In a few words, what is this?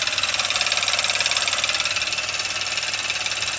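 mouse clicker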